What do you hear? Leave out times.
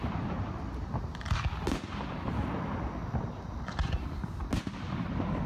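Aerial fireworks shells bursting close by: about seven sharp bangs at uneven intervals, with a low rumble between them.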